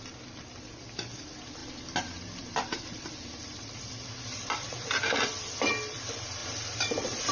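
Sliced onions frying in hot oil in a pan, stirred with a spoon that knocks and scrapes against the pan several times. The sizzle grows louder in the second half.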